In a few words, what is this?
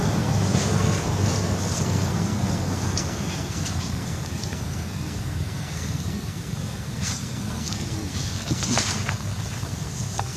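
wind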